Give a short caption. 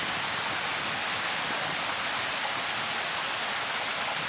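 Heavy hail and rain pelting down steadily on the ground, plants and roof, a dense unbroken hiss.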